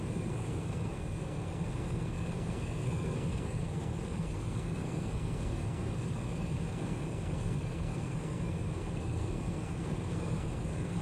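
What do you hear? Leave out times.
Inside the cab of a 1979 Dodge D300 pickup with a 360 four-barrel V8, cruising near 70 mph: a steady low engine drone mixed with tyre and wind noise, with a faint thin whine above it.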